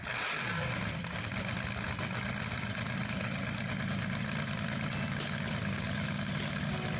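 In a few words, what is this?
boat engine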